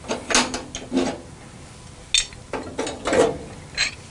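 Gas range burner caps and burner heads knocking and clinking as they are lifted off the cooktop and handled: a handful of separate sharp clinks, some ringing briefly, the sharpest about half a second in, near the middle and near the end.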